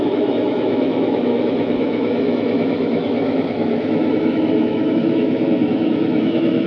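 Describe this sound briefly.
Traxxas TRX-4 Ford F-150 1:10 RC crawler running steadily at low speed, a continuous mechanical hum with a constant pitch.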